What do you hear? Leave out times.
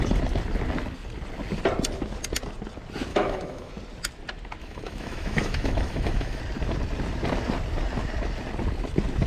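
YT Capra Core 3 MX full-suspension mountain bike descending a rough trail: tyres rolling over dirt and rocks, with the chain and frame clattering and knocking over bumps, and wind rumbling on the microphone. The noise surges and eases with the terrain.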